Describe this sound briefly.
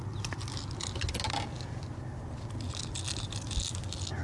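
Water splashing and a light metallic jangle as a big bass, hooked on a topwater popper, is lifted by hand from the water at the side of a boat, over a steady low hum.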